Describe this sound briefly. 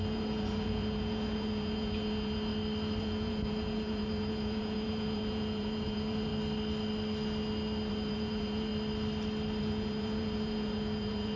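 Thermo Scientific Sorvall ST16 benchtop centrifuge spinning up.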